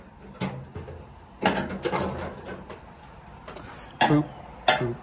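A few sharp clicks and knocks of a screwdriver and the dryer's sheet-metal cabinet being handled during disassembly: one about half a second in, one after a second and a half, and two close together past four seconds.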